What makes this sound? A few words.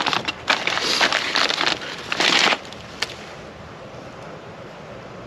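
knife scraping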